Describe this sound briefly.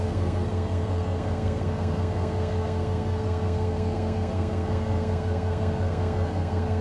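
Steam locomotive standing in steam.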